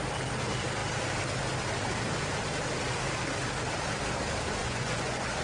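Steady rush of a flowing trout stream.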